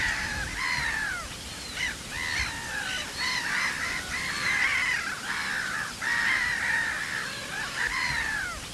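A flock of black-headed gulls calling: many overlapping calls that rise and fall in pitch, in a continuous chorus.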